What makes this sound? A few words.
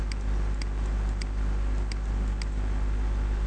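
mouse click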